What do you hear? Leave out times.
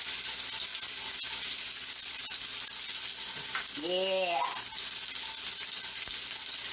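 Peppers and onions frying in a pan, a steady sizzle.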